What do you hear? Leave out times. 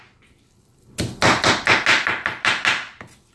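Chef's knife rapidly chopping grilled striped bass with its skin and grilled eggplant on a wooden cutting board.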